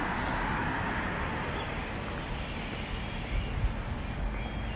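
Street ambience: a passing vehicle's noise fading away over the first couple of seconds, over a low, uneven rumble on the phone's microphone.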